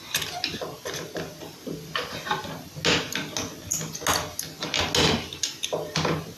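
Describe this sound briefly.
Irregular clicks, taps and scrapes of a screwdriver against the microwave oven transformer's input terminals as the spade connectors are worked loose.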